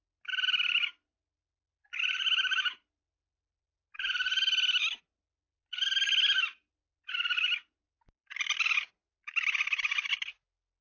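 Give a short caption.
A weasel calling over and over.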